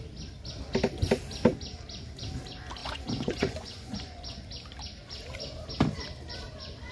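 Water splashing and dripping as a wet cast net is hauled hand over hand out of a pond onto a wooden boat, with a few sharper splashes. A rhythmic chirping, a few calls a second, runs in the background.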